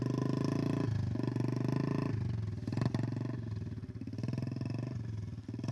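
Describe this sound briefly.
Small dirt bike engine running, with rises and falls in pitch as the throttle is worked.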